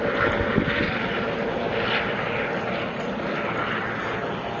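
Coast Guard HH-65 Dolphin helicopter flying over the airfield at a distance, its rotor and engine drone steady throughout.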